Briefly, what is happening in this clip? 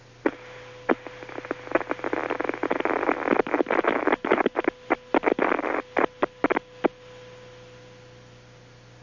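Crackling radio static and sharp clicks on the shuttle's air-to-ground communications loop, over a faint steady hum.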